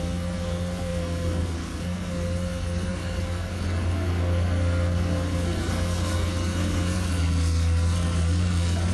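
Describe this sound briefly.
Komatsu PC210 excavator's six-cylinder diesel engine running under load with a steady hum while it digs sand and lifts a full bucket.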